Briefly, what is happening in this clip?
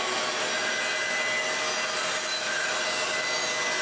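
Bandsaw running and its blade cutting steadily through a glued-up walnut panel: an even sawing hiss with a constant whine from the machine.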